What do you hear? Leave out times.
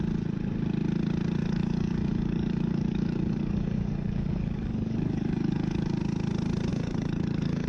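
Briggs & Stratton LO206 single-cylinder four-stroke kart engine heard onboard at speed. Its pitch rises and falls between about 3,300 and 4,300 rpm as the kart accelerates out of corners and lifts for the next.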